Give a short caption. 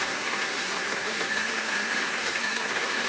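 Countertop electric blender grinding mint leaves, garlic, ginger and pomegranate seeds with very little water into a thick chutney paste. A few light clicks and knocks come first as the jar and lid are handled.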